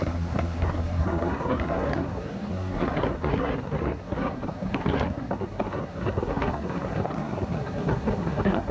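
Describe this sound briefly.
Small passenger ferry underway, its engine a steady low hum beneath gusts of wind buffeting the microphone and the rush and splash of water and wake.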